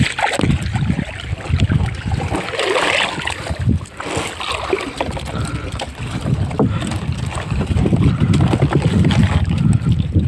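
Wind buffeting the microphone, with a few knocks and rustles as a mesh bag net and a hand scoop net full of shrimp and small fish are handled on a wooden boat.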